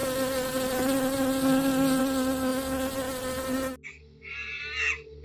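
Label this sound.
bee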